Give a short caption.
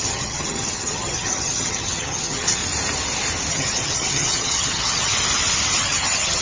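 Water-curtain fountain.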